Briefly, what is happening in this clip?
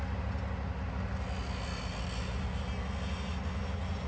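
Off-road vehicle engine running under load while rock crawling: a loud, steady deep rumble with no revving.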